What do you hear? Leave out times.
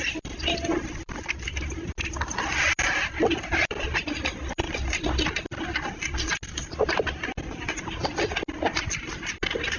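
Close-miked chewing and mouth sounds of a person eating rice and curry by hand, a steady run of many small clicks and smacks, along with fingers working the rice on the plate.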